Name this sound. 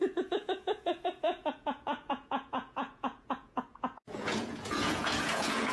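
kittens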